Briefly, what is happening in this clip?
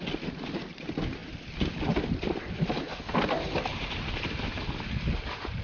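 Mountain bike riding downhill over wet leaves, mud and roots: tyres rolling and skidding through the leaf litter, with frequent knocks and rattles from the bike over a steady low rumble.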